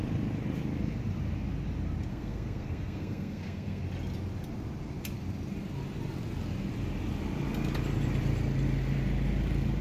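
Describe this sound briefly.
Steady low rumble of a motor vehicle engine running somewhere in the surroundings, its pitch rising and falling slowly.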